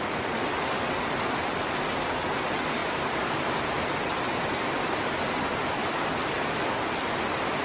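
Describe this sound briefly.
Heavy rain falling steadily on leafy trees and plants: a dense, even hiss that keeps the same level throughout.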